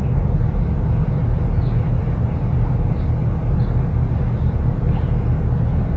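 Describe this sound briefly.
Steady low rumble of wind buffeting the microphone, with a few faint high chirps.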